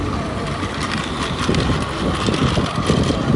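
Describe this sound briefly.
Battery-powered Plarail Seibu 9000 series toy train running around a loop of plastic track, its small motor and gears giving a steady whir, with wind rumbling on the microphone.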